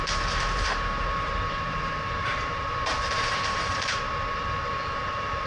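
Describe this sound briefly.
Electric arc welding a pillow block hinge onto the gate's GI pipe frame.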